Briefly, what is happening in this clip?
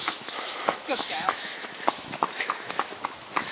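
A horse's hooves clip-clopping on a tarmac road at a walk, mixed with the footsteps of the person walking behind it, a run of sharp irregular knocks.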